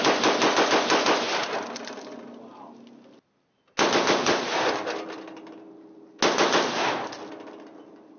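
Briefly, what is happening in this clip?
Browning 1919A4 machine gun firing surplus 8mm Mauser ammunition in rapid bursts, the shots driven by a hand-cranked crankfire device.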